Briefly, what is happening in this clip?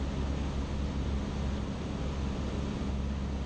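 Cabin noise of a Cessna 152 in cruise flight: the steady drone of its four-cylinder Lycoming O-235 engine and two-bladed propeller mixed with airflow rush, its tone shifting slightly a couple of times.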